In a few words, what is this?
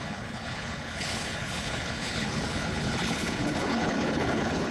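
passenger train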